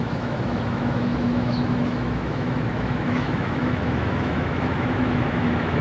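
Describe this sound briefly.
Street traffic: a motor vehicle's engine running close by, growing gradually louder.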